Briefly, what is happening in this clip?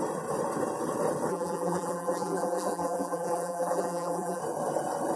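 Water with crushed ginger coming to the boil in a stainless steel saucepan on an induction cooktop: a steady, crackly bubbling hiss.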